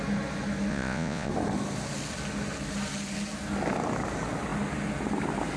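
Dubai Fountain water jets shooting up and rushing, with two surges of spray about one and a half seconds in and again about four seconds in, over wind on the microphone and a steady low hum.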